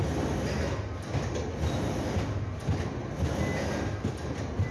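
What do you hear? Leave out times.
Loud, steady running noise of factory machinery in a corrugated cardboard box plant, with many irregular knocks and clatters throughout.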